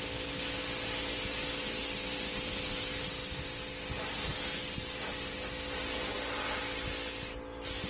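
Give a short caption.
Gravity-feed spray gun hissing steadily as it lays a final coat of automotive clear onto a motorcycle fairing.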